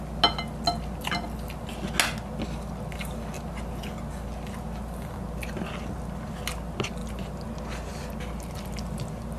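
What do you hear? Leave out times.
Close-miked eating sounds: chewing and slurping of fried egg noodles and breaded chicken fillet.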